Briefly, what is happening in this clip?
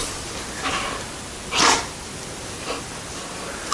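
A dog playing tug with a rope toy: scattered short dog sounds and scuffles.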